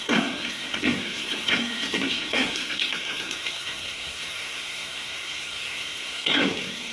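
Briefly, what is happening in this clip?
A metal spoon scraping and clinking against a small aluminium pot as food is stirred in it, with a steady frying sizzle underneath.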